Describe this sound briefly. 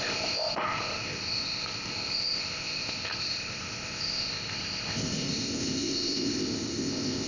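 Late-summer insect chorus of crickets chirping steadily in a high, evenly pulsing drone.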